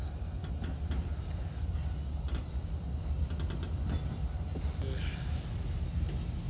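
Passenger train carriage heard from on board while the train runs: a steady low rumble with scattered clicks and knocks.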